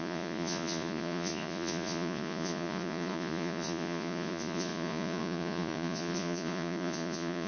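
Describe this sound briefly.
Miele microwave oven running with a steady hum.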